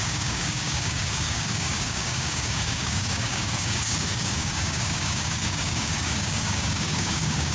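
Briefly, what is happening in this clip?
Steady outdoor forest ambience.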